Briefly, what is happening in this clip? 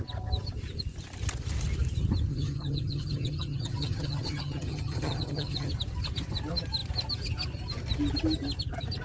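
Rural yard ambience: chickens clucking, a fast high chirping trill repeating again and again, and a steady low rumble.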